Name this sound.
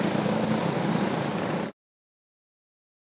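track ambience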